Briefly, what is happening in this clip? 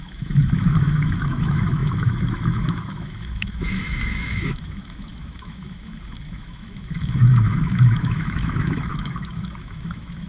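Scuba diver breathing through a regulator, recorded underwater.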